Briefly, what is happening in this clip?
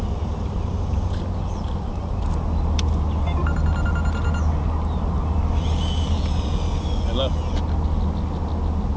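Boat outboard motor idling with a steady low rumble.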